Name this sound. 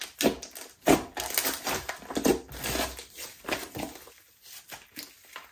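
slime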